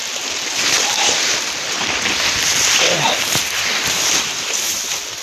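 Spruce branches brushing and rustling against the body while someone pushes through them on foot over dry forest litter.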